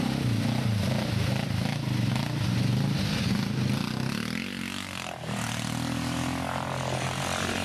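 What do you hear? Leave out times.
ATV engines running under load through a deep mud pit.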